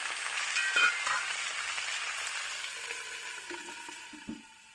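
Potato and green banana pieces sizzling in hot oil in a karahi. As a steel lid is set on the pan, the sizzle turns muffled and fades, with a couple of light knocks of the lid near the end.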